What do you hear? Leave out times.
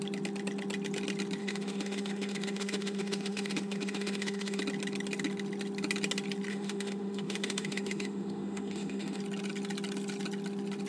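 Wire whisk stirring thin, watery batter in a pan, with faint irregular scraping and clicking, over a steady low electric hum.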